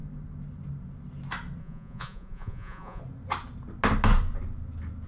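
Hands opening and handling trading-card packaging: about five sharp clicks and snaps, with a louder double snap about four seconds in.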